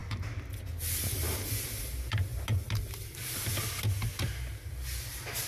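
Scattered light clicks and knocks of parts being handled under the dashboard in the driver's footwell, about eight in all and unevenly spaced, over a low steady rumble with a faint hiss.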